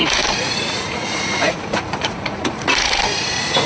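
Cordless impact wrench on a rally car's wheel nuts, running in two short bursts about three seconds apart.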